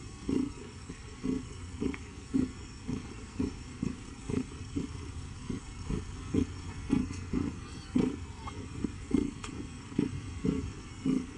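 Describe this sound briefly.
Mother cat purring while nursing her newborn kittens.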